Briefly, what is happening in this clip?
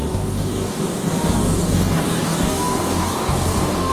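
Electric rack railcar of the Drachenfels Railway running past close by: a steady low rumble from the car on the rack track.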